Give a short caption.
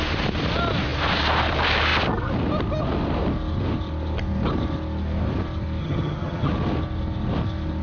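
Progression race boat's engine running steadily under way.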